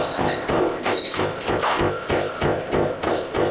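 Automatic hot forging press stamping induction-heated steel bar stock, a rapid, even run of metal impacts at about three a second, with a steady machine hum underneath.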